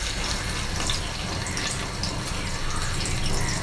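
Onions frying in hot oil in a pressure cooker on a gas stove: a steady sizzle with scattered small crackles.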